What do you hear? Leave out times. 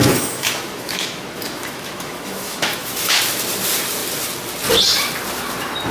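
Handling noise in a room.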